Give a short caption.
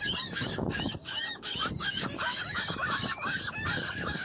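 A flock of ring-billed gulls calling over one another: many short squawks that rise and fall in pitch, overlapping densely.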